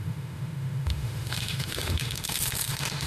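Foil wrapper of a Magic: The Gathering draft booster pack crinkling as it is picked up and torn open. Quiet at first, the crackling starts about halfway through and is loudest near the end.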